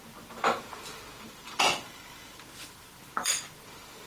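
Four sharp metallic clicks and knocks, about a second apart, the third a quick double: the metal valve body of an Aladdin EasyFit isolator being worked loose and lifted off its clamp saddle on a copper pipe.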